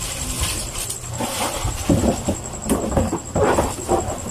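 Plastic wrapping and bubble wrap rustling and crinkling in irregular bursts as a wrapped package is handled and lifted out of a cardboard box.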